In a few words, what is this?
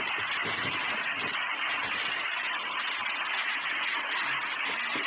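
TV static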